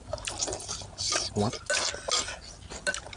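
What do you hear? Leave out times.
People eating at close range: chewing and crunching on crispy fried fish cakes, with chopsticks and spoons clicking against ceramic bowls in many short sharp ticks.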